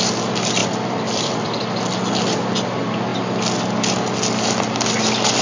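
Irregular soft rustling and scratching in short bursts, coming more often in the second half: a donkey nibbling and rubbing at another donkey's mesh fly mask.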